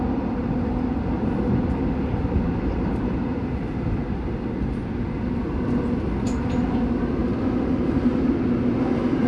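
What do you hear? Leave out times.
Seoul Line 8 subway train running through a tunnel, heard from inside the car: a continuous rumble of wheels on rails with steady humming tones.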